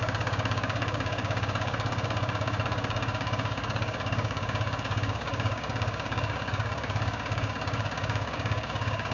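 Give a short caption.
New Holland 4710 tractor's three-cylinder diesel engine running steadily under load while pulling a disc implement through ploughed soil, with a strong, even low hum.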